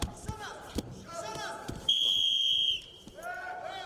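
Referee's whistle blown once, a steady shrill blast of about a second, stopping the action. Before it come a few thuds of the wrestlers hitting the mat, amid shouts from coaches and the crowd.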